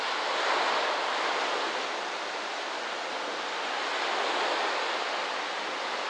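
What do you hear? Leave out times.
Small waves breaking on a tropical sandy beach.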